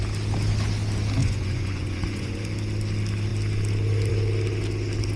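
Light clicks and handling noise from a baitcasting reel and its line being worked by hand, over a steady low hum.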